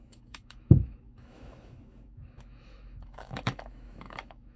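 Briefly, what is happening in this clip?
Glass beads clicking against each other as they are pulled off their strands and dropped onto a bead board.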